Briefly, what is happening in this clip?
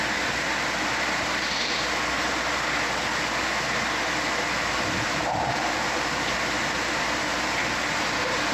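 Steady hiss and faint hum of the ROV control room's open audio feed, with a few brief faint clicks and blips.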